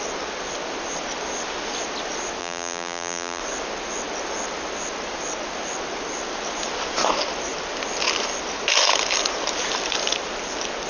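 Crickets chirping steadily in a rhythmic high pulse. About nine seconds in there is a brief loud rustle, with a few softer rustles just before and after it.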